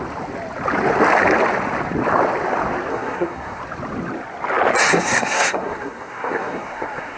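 Sea water slapping against the hull of a drifting boat, with three louder surges about a second in, midway and near the end, over steady wind on the microphone.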